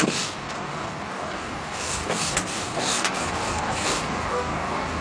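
Sport fishing boat's engine running with a steady low hum under wind and water noise, with a few short sharp clicks and knocks.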